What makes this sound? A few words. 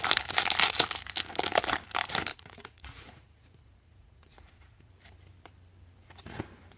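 plastic wrapper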